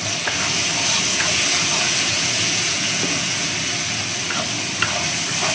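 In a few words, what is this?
frying food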